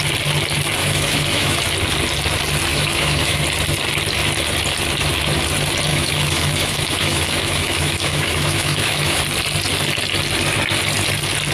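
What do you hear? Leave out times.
Crumbled tofu and egg sizzling steadily in hot oil in a nonstick wok, with a fine crackle throughout and a spatula turning the mixture now and then.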